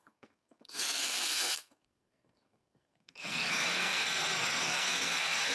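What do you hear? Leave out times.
Cordless drill with a twist bit boring through-holes in wooden bench boards, in three runs.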